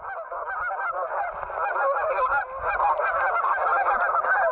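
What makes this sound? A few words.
goose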